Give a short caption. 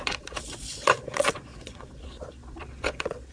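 Handling noise as a USB cable is plugged into the back of a FrSky radio transmitter: scattered sharp clicks and knocks.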